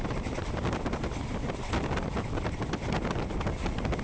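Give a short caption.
Wind rushing over the microphone at the window of a moving train, over the steady low rumble of the train running along the track.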